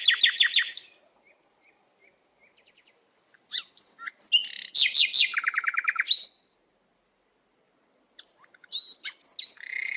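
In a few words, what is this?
songbird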